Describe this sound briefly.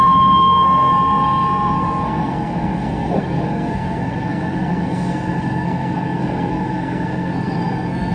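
Docklands Light Railway train running, heard from inside: a steady electric motor whine over rumble from the track.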